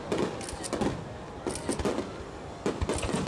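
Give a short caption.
Aerial firework shells bursting in a dense barrage.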